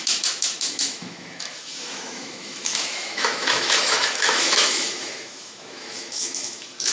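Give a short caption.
Dose dial of a fertility injection pen being turned to set the dose.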